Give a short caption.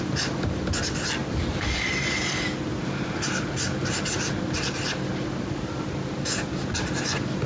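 A pen writing on lined notebook paper, faint quick scratches of short strokes as numbers and symbols are written.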